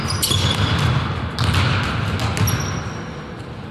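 Pickup basketball on a hardwood gym floor: short high sneaker squeaks and the thuds of the ball and feet, echoing in the hall. It grows quieter in the last second or so.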